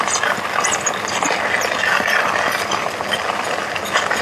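Bicycle tyres rolling over a gravel trail: an even crunching hiss with scattered small clicks and rattles.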